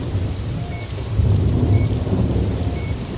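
Steady rain with a low rolling thunder rumble that swells about one and a half seconds in. A faint short beep repeats about once a second.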